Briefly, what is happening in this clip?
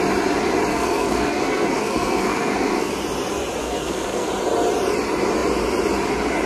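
Handheld hair dryer blowing steadily on freshly washed natural hair as it is combed through, its rush wavering as the dryer is moved about the head.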